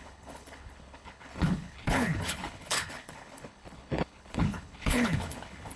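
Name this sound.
punching bag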